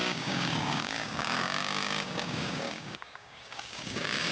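Off-road race engines revving up and down as machines ride the dirt trail. The sound drops away briefly about three seconds in, then the engine noise comes back loud.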